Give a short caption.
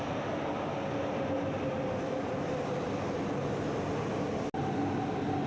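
Shinkansen bullet train pulling into the platform.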